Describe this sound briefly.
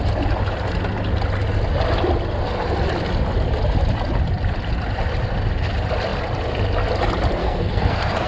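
Water sloshing and trickling around a small fishing boat, over a steady low rumble, with faint scattered knocks.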